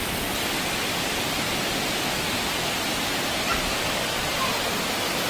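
Steady rush of water falling over the terraced cascades of a waterfall.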